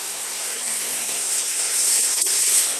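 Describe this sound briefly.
A click.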